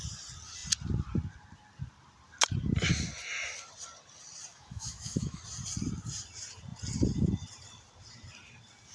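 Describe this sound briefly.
Dull, irregular thuds and bumps of a handheld phone being carried while walking across a grass lawn, with three sharp clicks.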